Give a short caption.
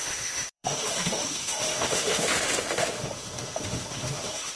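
Water splashing and trickling, with scattered light knocks and clicks.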